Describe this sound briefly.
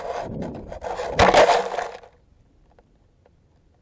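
A model rocket's onboard camera picks up rushing air and rattling as the rocket comes down.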